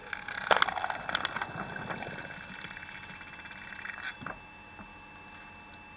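The 5.5 kW electric motor of a homemade screw (cone) log splitter runs with a steady hum and whine while a log is pressed onto the spinning threaded cone. About half a second in, the wood cracks and splits, with loud crunching and splintering for about two seconds, and another sharp crack comes later.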